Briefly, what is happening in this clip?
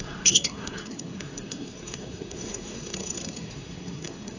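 A mixed aviary flock of budgerigars and lovebirds giving short, high, sharp chirps in scattered clusters. There are quiet gaps between the clusters and a couple of low thumps.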